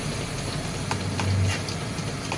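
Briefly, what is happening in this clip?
Bus engine running under load with road and tyre hiss on a wet road, heard from inside the bus cabin as it crawls uphill in slow traffic; the low engine hum swells now and then, with a few short knocks.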